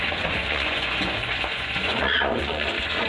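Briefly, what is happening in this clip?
An egg frying in a pan, a steady sizzle.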